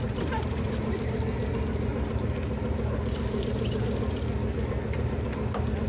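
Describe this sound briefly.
A boat's engine idling steadily: a low, even drone with water sloshing faintly.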